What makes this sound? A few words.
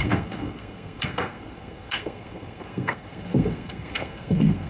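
trading cards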